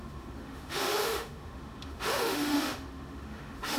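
Hard breaths blown out through a surgical face mask at a lit match in a match test of how much breath the mask lets through: two bursts of breath noise about a second apart, and a third starting near the end.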